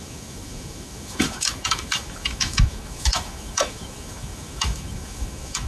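Irregular sharp clicks and taps from handling fishing tackle (rods and a spinning reel): a quick cluster starting about a second in, then single clicks spaced about a second apart.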